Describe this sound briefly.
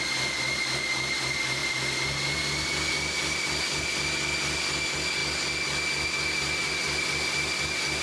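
Cummins QSM11 inline-six diesel engine running on a test stand above idle, its speed raised in steps.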